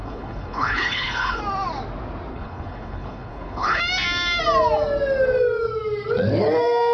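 Two domestic cats yowling at each other in a standoff: two long drawn-out yowls that rise and fall in pitch, about a second in and about four seconds in, the second trailing into a long falling tone. Near the end a different sound of steady held tones takes over.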